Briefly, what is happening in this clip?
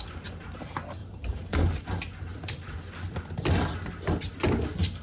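Kittens scampering and pouncing on a floor mat: scattered soft thumps and patters of paws.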